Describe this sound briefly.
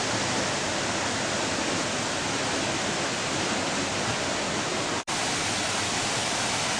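A tiered mountain waterfall pouring into rock pools, giving a loud, steady rush of falling water.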